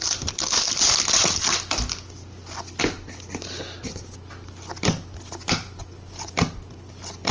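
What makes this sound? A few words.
trading cards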